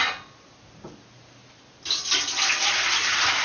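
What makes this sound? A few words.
pouring water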